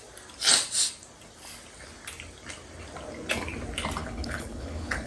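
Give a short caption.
Metal forks clinking and scraping on ceramic plates during a meal, in scattered short knocks and scrapes.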